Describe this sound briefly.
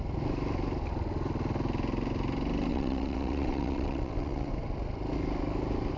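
Suzuki DR350's single-cylinder four-stroke engine running under way on a dirt trail.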